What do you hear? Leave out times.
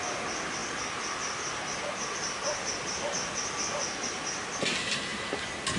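Insects, cricket-like, chirping faintly in a high-pitched, even pulsing rhythm.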